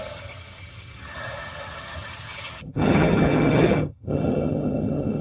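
Heavy breathing through a full-face snorkel mask: two long, loud breaths about two and a half seconds in, one right after the other with a brief break between them.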